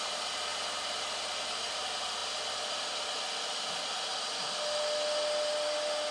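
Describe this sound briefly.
Three-spindle CNC wood router running, its spindle routing a carved pattern into a wood panel: a steady spindle whine over the hiss of the cutter.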